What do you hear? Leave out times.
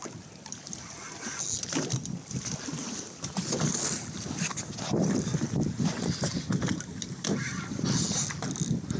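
Water slapping and lapping against the hull of a small boat in irregular swells.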